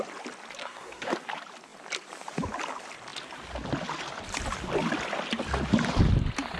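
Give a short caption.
Kayak paddle strokes: the blades dip and splash in the water, with drips and small clicks in an irregular pattern.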